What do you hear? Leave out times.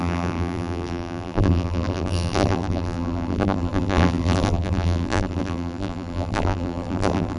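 Garbage truck running with a steady engine drone, overlaid by many separate bangs and clanks of refuse handling.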